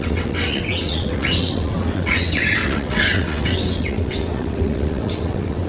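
Alstom Movia R151 metro car running, heard from inside the car: a steady low rumble, with a run of short high-pitched screeching bursts from the wheels and running gear during the first four seconds or so.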